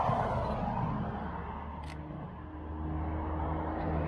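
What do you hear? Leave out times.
Cars passing on the street.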